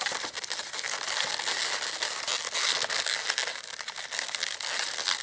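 Inflated latex twisting balloons rubbing and crackling against each other as they are twisted and tied into a tight cluster.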